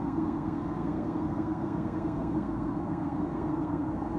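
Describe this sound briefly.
Steady in-flight cabin noise of a Boeing 767-300ER heard from a window seat beside the wing: the drone of the jet engines and airflow, a constant low hum with a fainter higher tone.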